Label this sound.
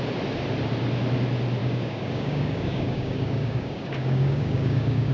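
vehicle engine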